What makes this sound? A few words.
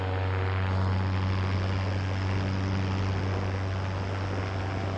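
paramotor engine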